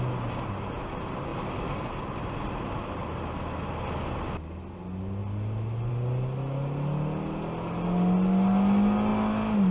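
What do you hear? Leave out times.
A 2013 Ford Focus's 2-litre four-cylinder engine pulling through its automatic's gears.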